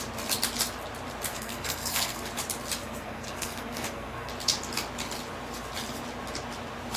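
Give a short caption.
Crinkly wrapper of a baseball card pack being torn open by hand.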